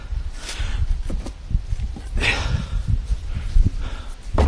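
Split, seasoned oak firewood being picked up and stacked into a pickup truck bed: faint knocks of wood and a heavy exhale, then one sharp wooden clack as a piece lands on the stack about four and a half seconds in.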